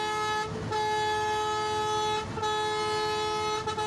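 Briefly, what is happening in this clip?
Coach engine and road noise heard steadily from inside the cab.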